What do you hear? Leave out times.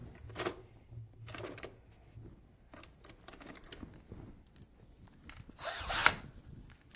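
Electric drill driving out screws from cabinet hardware.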